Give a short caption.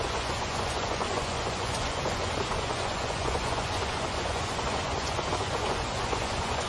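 Steady rain falling on a wet asphalt street and lawns, an even, unchanging hiss of drops with no let-up.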